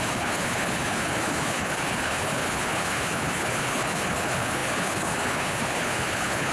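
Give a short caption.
Murchison Falls on the Victoria Nile: white water churning over rocks in a steady, unbroken rush.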